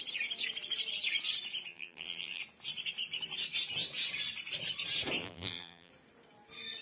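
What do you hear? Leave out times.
A flock of budgerigars chirping and chattering.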